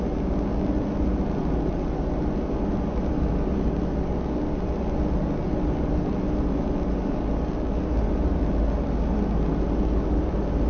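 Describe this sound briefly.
Several front-loading washing machines running at once, their sounds layered into a loud, steady machine drone with a deep rumble and a constant hum that never changes.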